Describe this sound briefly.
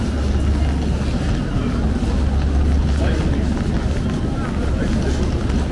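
Busy pedestrian street ambience: passers-by talking over a steady low rumble of city noise.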